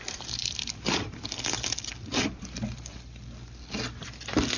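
Brown snow fizz slime being kneaded and stretched by hand, giving irregular crackling and sizzly pops, with the densest crackles about one and a half seconds in and again near the end.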